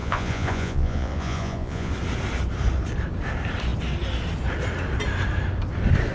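Wind buffeting an action camera's microphone as a steady low rumble, with the climber's breathing over it and a dull thump about six seconds in.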